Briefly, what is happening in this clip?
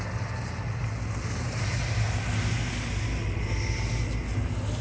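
Outboard motor running steadily as the boat cruises, with wind buffeting the microphone and water rushing past the hull.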